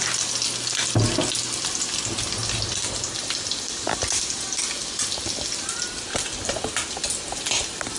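Bacon frying in a pan: a steady sizzle with irregular sharp pops and crackles of spattering fat. A single low thump about a second in.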